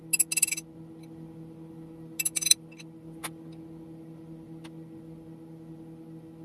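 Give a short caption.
Metal tool holder and quick-change tool post on a lathe being handled and adjusted, giving several short clusters of sharp metallic clicks and clinks, over a steady low electrical hum.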